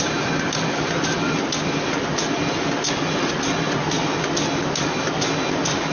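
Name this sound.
angle grinder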